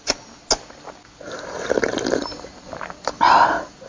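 People eating: two sharp clicks near the start, then slurping and chewing, with a louder slurp about three and a half seconds in.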